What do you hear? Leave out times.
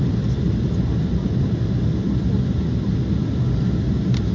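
Steady cabin noise inside an Embraer 190 airliner in flight: an even, low rumble of its GE CF34-10E turbofans and the airflow over the fuselage, heard from a window seat over the wing.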